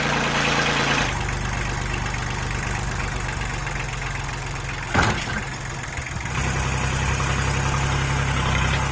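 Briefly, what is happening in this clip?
Kubota compact tractor's diesel engine running steadily while towing a heavy load on chains, its note shifting in level and pitch at several points.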